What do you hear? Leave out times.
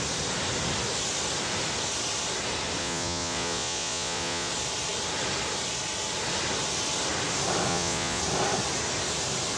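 Kärcher pressure washer spraying a jet of water onto car paintwork and a wheel.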